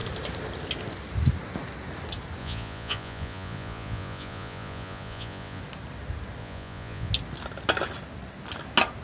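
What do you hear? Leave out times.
Hot oil sizzling as fish fries in a pan, a steady hiss dotted with small crackles.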